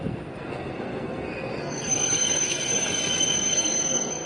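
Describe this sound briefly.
E7 series Shinkansen train pulling in and slowing to a stop.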